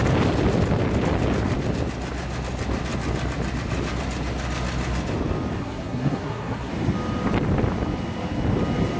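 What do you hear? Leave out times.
Diesel engine of a ride-on twin-drum roller running steadily as it compacts a gravel ramp.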